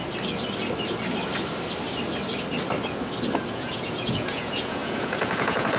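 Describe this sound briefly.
Hand-held power driver, likely an impact driver, running in short bursts of rapid knocking against the wooden deck rail.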